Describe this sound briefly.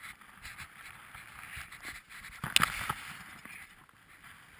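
Skis swishing through deep powder snow in uneven surges while brushing past tree branches.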